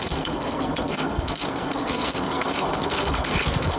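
Light scattered clicks and clinks of small metal table-lamp parts knocking together as they are handled and unscrewed by hand.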